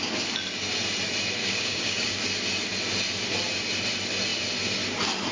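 Steady rushing noise from a commercial kitchen's extractor hood fan and gas range burners turned up high, with a low hum underneath.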